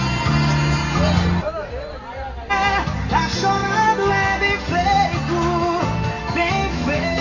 Na feira, cada barraca de cds escuta sua música, e testa seus dvds.
In the free market, each sailesman testing a different cd.